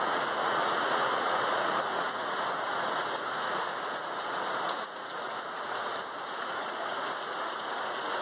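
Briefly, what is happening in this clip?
Steady rain falling on trees, wet paving and roof tiles, a continuous even hiss of drops.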